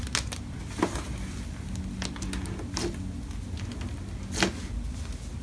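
Cloud slime with small plastic spiders mixed in, pressed and squeezed by fingers wearing plastic witch-finger caps: soft crinkling and squishing with a few sharp clicks, the loudest about three-quarters of the way through.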